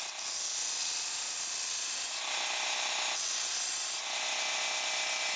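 Mini belt sander (a 12–24 V DC motor driving a 25 mm abrasive belt) running with a steady whine while a knife blade's edge is ground against the belt, giving a loud rasping hiss. The grinding swells in two passes, the first about two seconds long and the second about a second, and the sound cuts off suddenly near the end.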